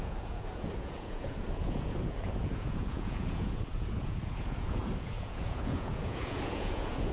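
Strong wind buffeting the microphone over rough sea surf, a steady unbroken rush with a heavy low rumble.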